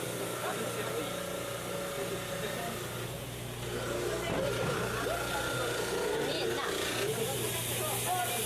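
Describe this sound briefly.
Dental lab model trimmer running, its grinding wheel cutting a plaster model with a low hum and hiss.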